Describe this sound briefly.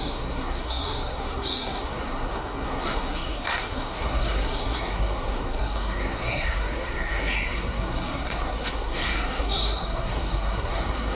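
Outdoor yard ambience.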